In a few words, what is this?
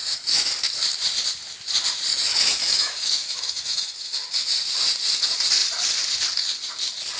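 dry leaves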